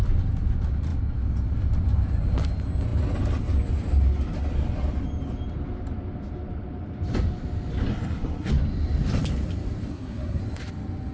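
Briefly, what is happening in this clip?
Scania Higer Fencer F1 Integral battery-electric bus on the move.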